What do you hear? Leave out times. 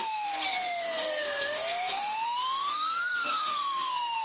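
Siren wailing.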